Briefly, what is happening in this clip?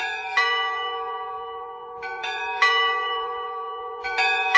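Several church bells of different pitches ringing in an Orthodox-style peal.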